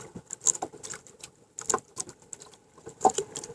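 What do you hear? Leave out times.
Small waves lapping and slapping against the hull of a small outrigger canoe, heard as a run of irregular light slaps and knocks.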